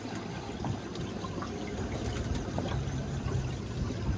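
Seawater sloshing and lapping against the side of a fishing boat, over a low steady hum.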